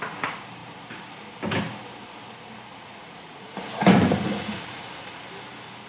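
A plastic container clicks and knocks as it is handled, then coconut milk is poured from it into a hot aluminium wok of shredded cabbage: a splash about four seconds in, fading into a soft hiss.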